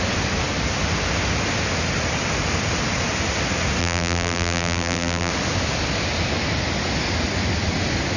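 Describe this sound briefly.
Waterfall and mountain stream: a steady, even rush of water pouring over rocks into a pool.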